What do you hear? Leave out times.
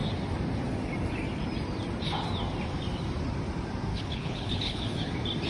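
Steady low outdoor rumble and hiss.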